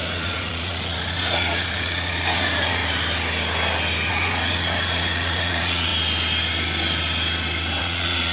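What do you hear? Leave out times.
JCB electric rotary polisher with a foam pad running against car paint: a steady motor whine over a low hum, its pitch wavering slightly as the pad is worked across the panel.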